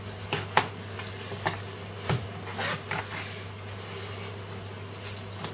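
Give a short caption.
Cold Steel Spectre knife cutting through raw chicken joints, its blade clicking and knocking irregularly against bone and the plastic cutting board, with a steady low hum underneath.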